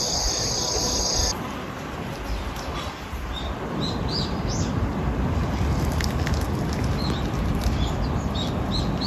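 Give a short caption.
Crickets chirping in a steady, high-pitched drone. It drops out for a long middle stretch, leaving only scattered short high chirps and a faint low hum.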